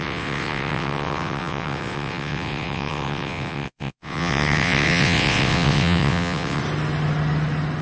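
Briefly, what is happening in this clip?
Road traffic noise from passing vehicles.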